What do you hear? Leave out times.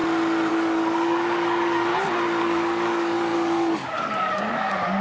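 Drift car's engine, heard from inside the cabin, revving up and held at steady high revs while the tyres skid and hiss across the track surface.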